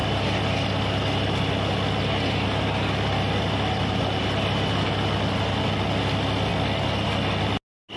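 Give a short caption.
Fishing boat's engine running steadily, a deep even drone.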